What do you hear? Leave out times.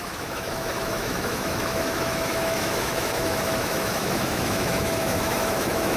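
Sea waves breaking and washing up a beach.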